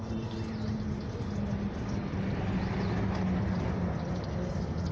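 Momos deep-frying in a kadai of hot oil, a steady sizzle as a slotted spoon stirs them, over a low steady hum.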